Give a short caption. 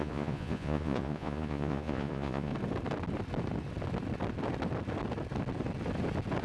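BSA WM20's single-cylinder side-valve engine running under way.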